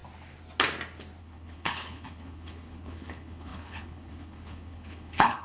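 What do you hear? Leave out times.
Santoku knife chopping through red bell pepper onto a wooden cutting board.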